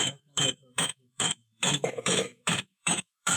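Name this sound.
metal pick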